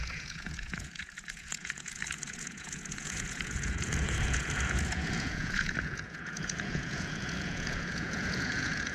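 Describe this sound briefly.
Skis running through deep powder snow.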